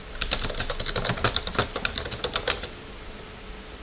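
Typing on a computer keyboard: a quick run of keystrokes lasting about two and a half seconds, then it stops.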